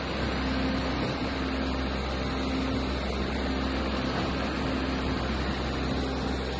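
Diesel engines of a concrete pump and a self-loading concrete mixer running steadily under load while concrete is pumped: a continuous low mechanical drone.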